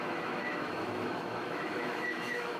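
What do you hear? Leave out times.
Band saw running and ripping through a block of wood, a steady mechanical sound with an even hum.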